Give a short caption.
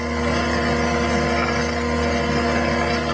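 Skid steer's diesel engine running steadily under load, driving a hydraulic Fecon Stumpex auger stump grinder as it bores into a tree stump.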